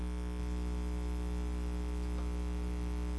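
Steady electrical mains hum with a faint buzz, unchanging throughout.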